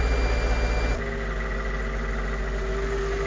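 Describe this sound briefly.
Mercedes-Benz CLK 500's M113 V8 idling steadily, having fired on the first start.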